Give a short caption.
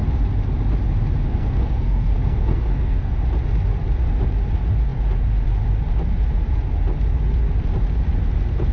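In-cabin sound of a 2009 Subaru WRX S's turbocharged flat-four engine pulling at mid revs, with tyre and road noise from wet tarmac. It is a steady, low-heavy noise.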